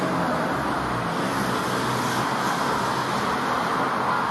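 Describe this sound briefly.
Steady road traffic: motor vehicles running along a busy street, with a low engine hum under the tyre and road noise.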